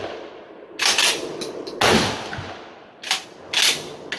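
Wolverine XD 12-gauge pump-action shotgun fired twice, at the start and about two seconds in, each shot echoing. After each shot comes a quick pair of sharp clacks as the pump is cycled back and forward to chamber the next shell.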